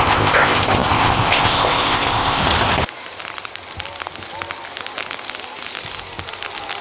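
Rain pattering and a wood fire crackling in a rocket stove under a steel grill grate. About two and a half seconds in, the dense patter drops off suddenly, leaving fainter scattered crackles and ticks.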